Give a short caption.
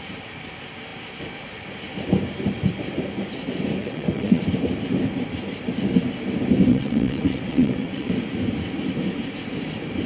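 Rolling thunder from a nearby lightning storm.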